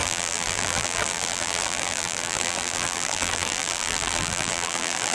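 Steady outdoor rushing noise with irregular low buffets of wind on the microphone.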